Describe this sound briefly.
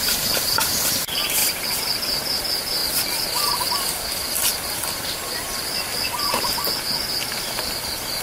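Woodland ambience: insects trilling steadily in a fast pulsing high buzz.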